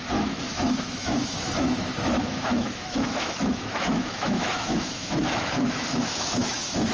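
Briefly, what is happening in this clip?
Ex-GNR V class 4-4-0 three-cylinder compound steam locomotive No.85 Merlin pulling away with a train: regular exhaust beats over hissing steam.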